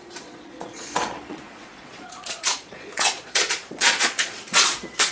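A painting tool dragging oil paint across canvas in about seven short scraping strokes, about two a second, starting about halfway in.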